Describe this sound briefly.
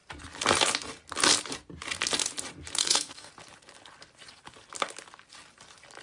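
Thick white slime worked by hand, stretched, folded and squeezed, giving dense irregular crackling and popping.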